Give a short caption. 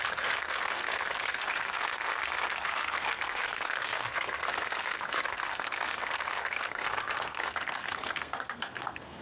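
Concert audience applauding steadily after a band performance ends.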